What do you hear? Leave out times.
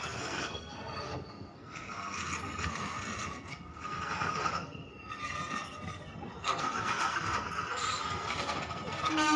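Goods train of covered box wagons rolling slowly past, with a noisy rumble and the steel wheels squealing in a steady high tone.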